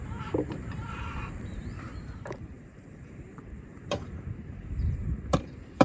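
Chickens clucking faintly, then a shovel digging into stony ground with three sharp strikes in the second half, the last the loudest.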